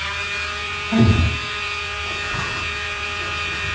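Dremel rotary nail grinder running with a steady whine, its pitch rising briefly just after it is switched on and then holding level.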